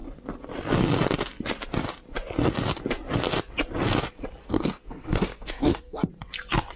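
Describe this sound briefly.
Close-miked biting and chewing of crumbly, purple-tinted frozen ice: many irregular crunches and crackles following one another with no real pause.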